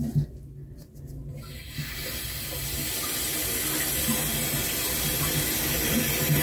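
Water hissing through the toilet's supply line as the wall shut-off valve is turned open, starting about one and a half seconds in and growing steadily louder. A few small knocks from handling the valve come before it.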